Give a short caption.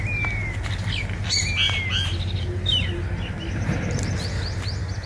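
Birds chirping: repeated short, falling chirps from several birds, over a steady low hum.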